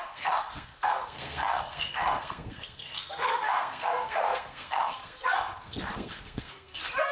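Pit bull barking in quick, repeated barks, about two a second, a dozen or so in all.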